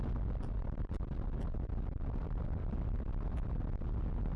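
Loud, low wind buffeting on an action camera's microphone from a moving Honda CBR125R motorcycle, with a few sharp clicks. Any engine note is buried under it.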